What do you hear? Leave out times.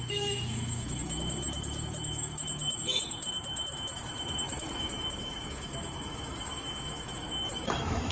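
Road traffic passing, its rumble swelling and fading.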